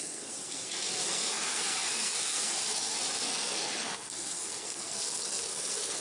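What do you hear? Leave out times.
Tyres hissing through water on a wet road as a car passes close by, over a steady wash of wet-street noise.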